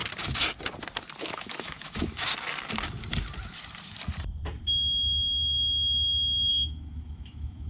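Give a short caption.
Clattering knocks.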